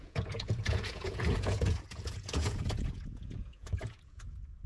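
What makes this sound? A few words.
water splashing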